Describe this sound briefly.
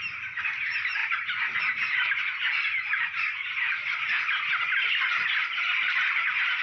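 A large flock of young broiler chickens cheeping together in a dense, continuous high-pitched chorus.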